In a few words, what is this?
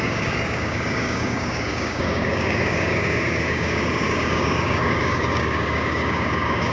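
diesel engine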